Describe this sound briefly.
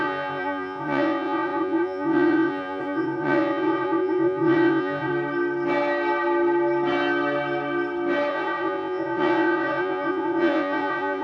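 Church bells pealing.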